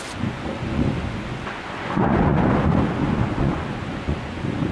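Steady rain, with a peal of thunder starting about two seconds in and dying away over the next couple of seconds.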